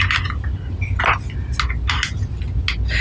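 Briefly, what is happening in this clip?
Small metal type sorts and spacers clicking as they are set one by one into a steel composing stick.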